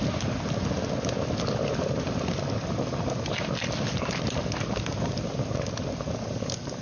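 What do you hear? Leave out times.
Wood fire crackling under a large metal stew pot.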